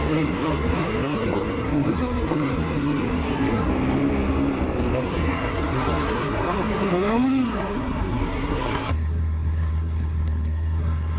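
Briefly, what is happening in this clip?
Snowmobile engine idling steadily.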